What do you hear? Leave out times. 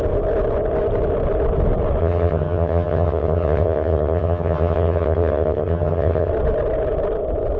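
A loud, steady rumble of wind and road noise from a moving bicycle, heard through an action camera's microphone, with a constant mid-pitched drone over it.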